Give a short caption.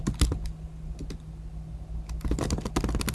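Typing on a computer keyboard in two runs of rapid keystrokes.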